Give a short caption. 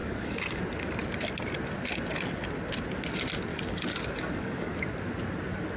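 Steady flow of a shallow river.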